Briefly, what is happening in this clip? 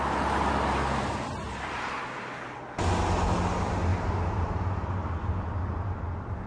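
A 2015 Volkswagen Touran driving.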